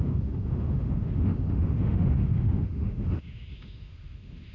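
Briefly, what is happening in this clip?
Wind buffeting the microphone.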